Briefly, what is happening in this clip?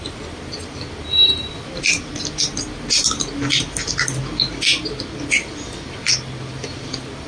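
Close-up eating sounds of a person chewing grilled potato cakes: irregular sharp wet mouth clicks and lip smacks, coming in clusters.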